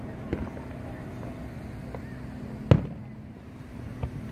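Aerial firework shells bursting in the sky. There is a faint pop about half a second in, then one sharp, loud boom a little before three seconds, and a couple of fainter pops near the end.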